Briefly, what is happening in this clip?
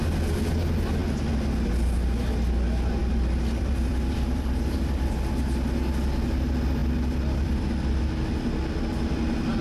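Volvo B7TL double-decker bus heard from inside the saloon.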